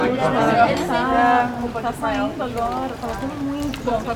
Herrfurthstr., Schillerkiez, Berlin - in front of a food store
Berlin, Herrfurthstr., in front of a food store, warm spring day, many people stop here for a sandwich and a drink, many are passing-by from or to Tempelhof park.
(Sony PCM D50)
Berlin, Germany, 22 May